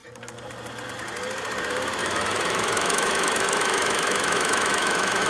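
Film projector switched on with a click and coming up to speed: a rapid, even clatter of the film mechanism with a motor whine. It grows louder over the first few seconds, then runs steadily.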